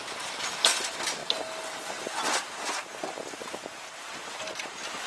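Blackpool tram 626 running past on street track: a steady running noise of wheels on rail, with a few sharp knocks and short wheel squeals.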